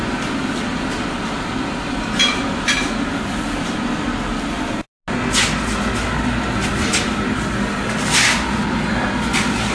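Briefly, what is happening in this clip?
Workshop background noise: a steady hum and rumble with a few sharp knocks and taps.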